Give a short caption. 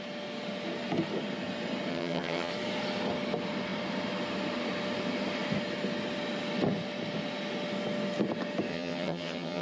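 Shop vacuum running steadily with a thin motor whine, its hose held to a hole drilled in the boat's fibreglass to suck out the debris.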